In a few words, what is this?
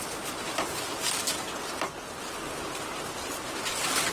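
rain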